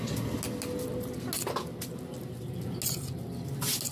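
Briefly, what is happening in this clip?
A metal spoon and hands working sliced raw beef on a ceramic plate.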